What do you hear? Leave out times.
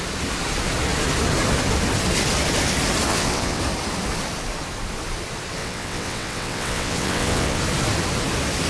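Ocean waves washing.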